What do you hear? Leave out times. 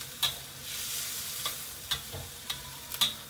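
Stir-frying in a black steel wok: minced pork and dried prawns sizzle with a steady hiss while a metal spatula scrapes and strikes the wok in irregular sharp taps.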